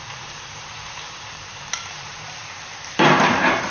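Chopped bell peppers, garlic and onion frying quietly in a nonstick frying pan, a faint steady sizzle. A single click about two seconds in, and a short, louder rush of noise near the end that fades within a second.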